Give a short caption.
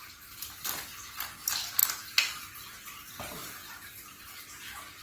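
Light plastic clicks and clatters as kittens knock toy building bricks and small plastic toys about on a tiled floor.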